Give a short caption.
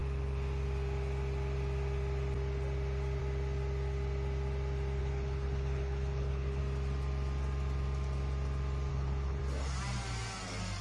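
Truck engine of a boom lift running at raised revs to drive the hydraulic boom.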